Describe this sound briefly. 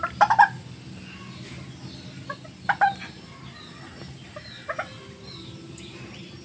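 White-breasted waterhen giving short calls.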